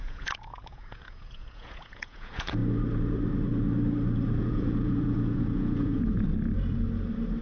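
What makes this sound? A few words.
outboard motor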